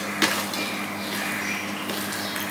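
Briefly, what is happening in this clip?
Eating by hand close to the microphone: fingers mixing and scooping rice and curry on a steel plate, with scattered sharp clicks against the metal and wet smacks of mouthfuls and chewing.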